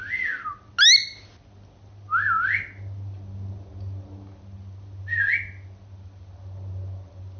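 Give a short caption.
Male cockatiel whistling a series of short notes, mostly quick rising slurs.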